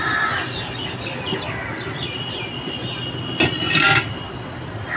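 Cooking oil being added to an iron kadhai heating on a gas stove, with a sharp clink right at the start and a loud cluster of metallic clinks about three and a half to four seconds in.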